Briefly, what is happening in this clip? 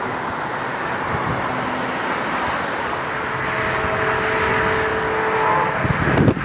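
Road traffic: several cars pass one after another, each swelling and fading away.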